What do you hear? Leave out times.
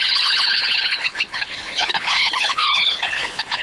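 Common moorhen calling: a fast, irregular series of short croaking and clucking notes.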